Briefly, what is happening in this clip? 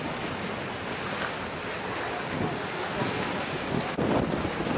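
Strong wind buffeting the microphone over the rush of choppy river water against the quay wall.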